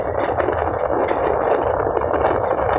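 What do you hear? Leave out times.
Moving passenger train heard from an open coach doorway: a steady rush of wind and wheels running on the track, with faint rattling clicks, slowly getting louder.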